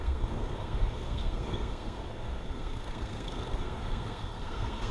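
Wind buffeting a helmet-mounted action camera's microphone while riding a Yamaha NMAX 155 scooter at about 40 km/h in traffic, with the scooter's engine and road noise beneath.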